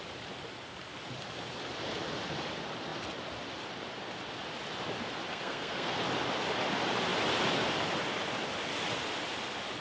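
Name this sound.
ocean waves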